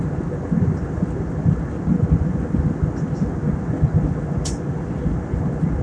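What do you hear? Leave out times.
Jet airliner cabin noise in flight: a steady, deep rumble of engines and airflow, with a faint steady hum above it and a few faint high ticks, as the plane begins its descent toward landing.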